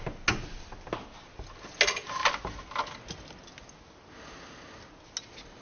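Side cutters snipping plastic zip ties off a racing harness's arm-restraint loops, with handling of the harness's metal fittings: several sharp clicks over the first three seconds and one more near the end.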